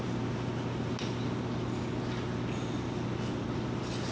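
One sharp metallic click about a second in as the seal-installer parts are fitted by hand onto the crankshaft nose, over a steady low hum.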